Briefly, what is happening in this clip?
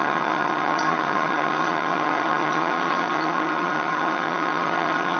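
Steady electrical hum with fixed tones at an even level, over which a few faint ticks sound at scattered moments as a plastic opening tool pries ribbon-cable connectors off the iPhone 4 logic board.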